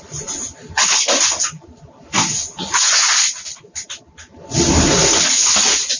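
Ceiling material being torn down and crashing to the floor in three noisy bursts, the longest and heaviest a little past four seconds in.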